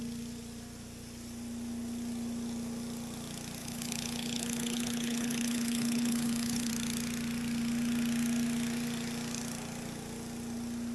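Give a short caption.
Small gasoline engine of lawn-care equipment running steadily at high speed with a constant hum.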